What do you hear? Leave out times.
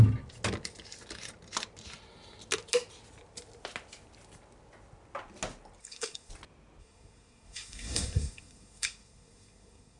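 Someone rummaging in a small refrigerator: packaging rustling and items clicking and knocking.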